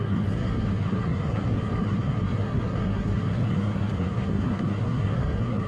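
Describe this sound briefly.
Diesel switcher locomotive's engine idling, a steady low hum with no change in speed.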